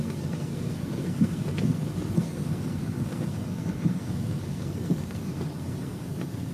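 Worn anti-roll bar drop links on a Peugeot 406 HDi knocking over a bumpy road, heard inside the cabin: about half a dozen short, irregular clunks over the steady low rumble of the road and engine.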